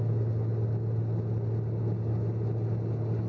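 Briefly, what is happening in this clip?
Single-engine light aircraft's piston engine and propeller droning steadily, heard from inside the cabin during the climb after takeoff.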